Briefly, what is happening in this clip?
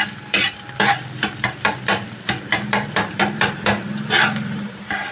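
A spatula scraping and tapping against a frying pan as beaten egg is scrambled: a quick run of about twenty strokes, over a low sizzle of the egg frying.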